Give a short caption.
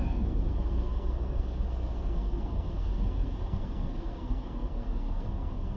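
Steady low rumble of a car driving on a wet road, heard from inside the cabin: engine and tyre noise.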